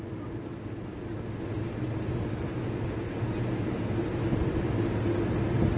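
A crane's engine running, a steady low drone with a low hum and a higher held tone that grows gradually louder.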